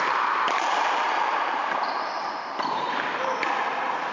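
Racquetball rally: a few sharp cracks of the ball off racquets and the wall, echoing in a large hall, over background voices.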